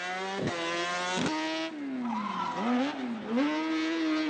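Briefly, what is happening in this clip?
Ape Car Proto three-wheeler with a swapped-in Honda 600cc engine, revving high and dropping back over and over as it is pushed through a cone slalom.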